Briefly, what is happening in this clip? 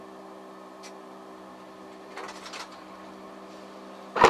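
Steady vehicle engine hum heard from inside the cabin while driving.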